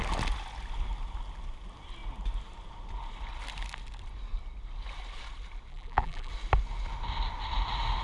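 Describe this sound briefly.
Wind on the microphone and water rushing past a windsurf board planing fast through a rough, windy sea.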